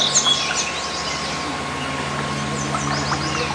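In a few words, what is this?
songbird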